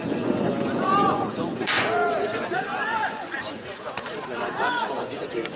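Several voices calling and talking at once around a football pitch, overlapping and indistinct, with one sharp knock about one and a half seconds in.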